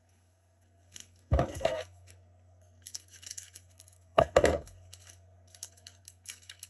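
Foil wrapper of a Pokémon card booster pack being torn open and crinkled by hand. Two louder rips come about a second and a half and about four and a half seconds in, with a run of small crackles from about three seconds on.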